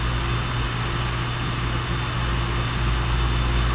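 Steady low hum with an even hiss underneath: background room tone, with no distinct events.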